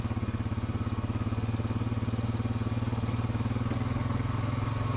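Quad bike engine running steadily at low speed, an even pulsing drone.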